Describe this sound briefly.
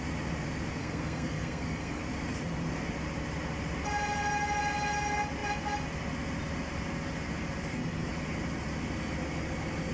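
Steady running rumble of a passenger train, heard from inside a carriage.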